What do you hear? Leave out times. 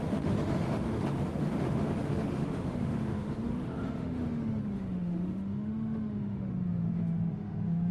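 Toyota Supra's turbocharged straight-six engine heard from inside the cabin at track speed, revving up through the gears with the pitch dropping at each shift.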